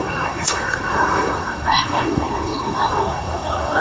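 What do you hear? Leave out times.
Geese honking faintly in the distance, several short calls.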